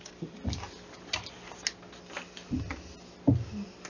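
Paper money rustling as bills are handled and put down on a table, with a few dull knocks on the tabletop.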